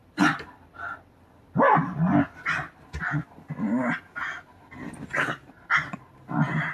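A white Shiba Inu giving short barks and growls, about a dozen in quick succession; the loudest comes about two seconds in.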